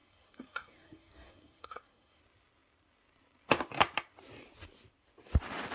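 Handling noises near a phone lying face-down: a few light clicks, then a quick run of sharp clicks about three and a half seconds in, and a rustling scrape with a low thump near the end.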